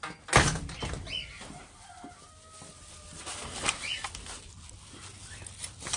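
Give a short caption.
Chickens and other farm birds calling faintly.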